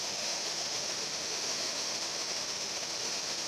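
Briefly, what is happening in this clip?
Piper Cherokee Arrow's piston engine and propeller heard inside the cabin in level cruise.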